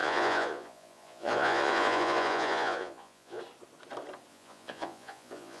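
Domestic sewing machine running a long straight basting stitch, set to its longest stitch length with no backstitch, for gathering knit fabric. It sews in two short runs, the second starting about a second in, then gives way to light scattered clicks.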